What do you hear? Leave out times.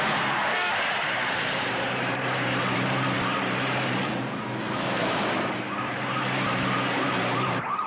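A police siren pulsing rapidly over cars driven hard.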